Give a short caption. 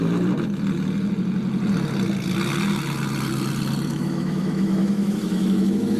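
Ferrari F430 race car's V8 idling steadily.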